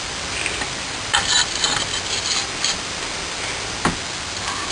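Steel tongs clicking and clinking against a freshly poured metal casting as it is gripped and lifted out of a flask of foundry sand: a few sharp, spaced-out clicks over a faint steady hiss.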